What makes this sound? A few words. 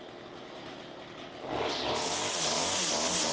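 string trimmer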